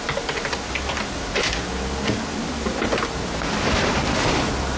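Typing on a computer keyboard, irregular clicks of keys being struck.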